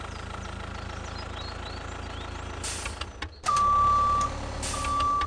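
Tractor engine idling with a steady low rumble, then two long reversing beeps at one steady pitch, with a short hiss just before them.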